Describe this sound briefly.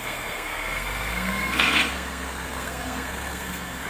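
Caterpillar wheel loader's diesel engine revving up and down under load as it works a log grapple, unloading logs from a logging truck.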